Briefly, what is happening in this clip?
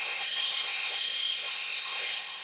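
CNC router milling aluminium plate with an end mill: a steady high spindle whine over a hiss of cutting and mist coolant, with a lower motor hum that wavers as the axes move.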